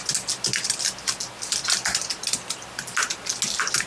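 Typing on a computer keyboard: a quick, uneven run of keystrokes.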